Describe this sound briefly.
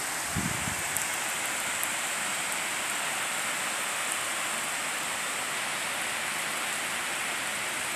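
Heavy rain pouring steadily, an even dense hiss.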